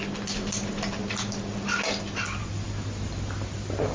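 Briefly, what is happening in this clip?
Close-up eating of crispy fried chicken: irregular crunching bites and chewing sounds, with a faint steady low hum underneath.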